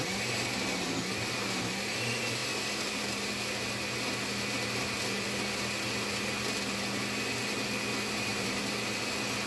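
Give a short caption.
A few clicks as the blender lid goes on.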